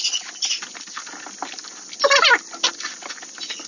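Close-miked eating sounds of fried eggs being chewed: a run of small wet clicks and smacks, with one louder, short pitched squeak or slurp a little over halfway through.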